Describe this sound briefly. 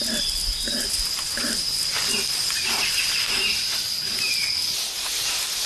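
Wild animal calls.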